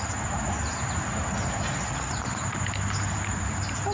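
A steady high-pitched insect chorus, with a few light clicks and a faint rustle just past the middle as a hardcover picture book is opened.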